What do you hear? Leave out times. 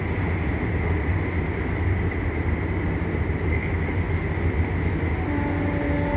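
Train rumbling steadily with an electric locomotive's horn blown several times.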